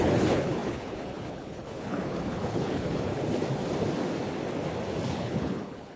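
Ocean waves washing in, a rushing noise that swells and eases, fading out near the end.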